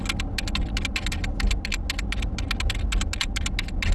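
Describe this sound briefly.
Steady low road and tyre rumble inside the cabin of a Mercedes-Benz EQC 400 electric SUV while driving, with no engine note.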